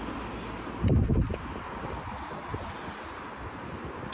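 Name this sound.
wind noise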